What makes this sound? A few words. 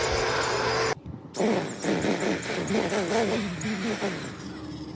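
string trimmer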